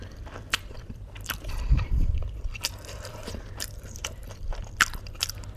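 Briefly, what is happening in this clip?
Close-miked eating sounds: crisp bites and chewing, crunching raw vegetables including cauliflower florets. Many short crackles throughout.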